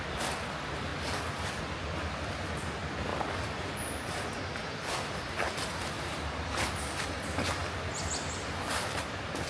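Footsteps crunching through dry leaf litter at a steady walking pace, about one step a second, over a low steady hum.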